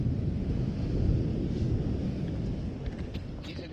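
Wind buffeting the microphone, a dense low rumble without tone, with brief faint voices near the end as it fades out.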